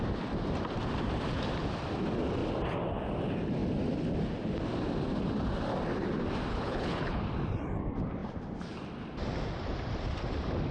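Whitewater rapids rushing and splashing close around a kayak, with wind buffeting the microphone. The sound turns briefly muffled about seven and a half seconds in.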